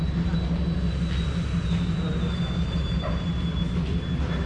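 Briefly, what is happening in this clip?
San Martín Line commuter train running on the rails: a steady low rumble with a thin, high-pitched wheel squeal held over it.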